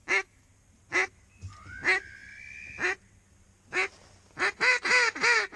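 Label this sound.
duck call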